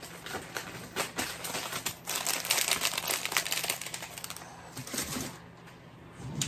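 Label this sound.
plastic packet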